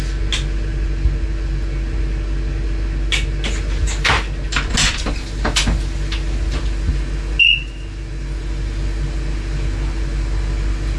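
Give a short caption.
Train running steadily, heard from inside the driver's cab: a constant low rumble and hum.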